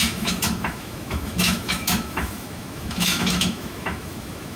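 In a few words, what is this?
bottle jack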